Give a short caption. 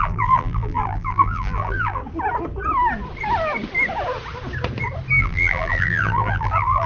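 A litter of two-week-old Miniature Australian Cattle Dog puppies squeaking and whimpering.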